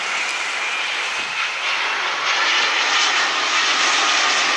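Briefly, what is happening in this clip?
Boeing 787-9 airliner's Rolls-Royce Trent 1000 jet engines on low final approach, passing close by with a whine that shifts in pitch as it goes over.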